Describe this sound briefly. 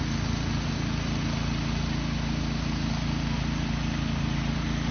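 Outboard motor of a small fishing boat running steadily, a constant low engine drone with a steady hiss over it.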